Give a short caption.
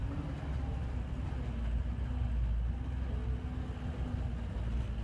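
Bus engine running under load, heard from inside the passenger cabin as a steady deep rumble.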